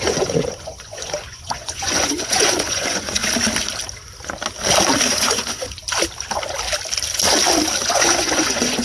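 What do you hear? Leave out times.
Water sloshing and splashing as a gold pan of dug dirt is worked in water, coming in uneven surges that swell and fade.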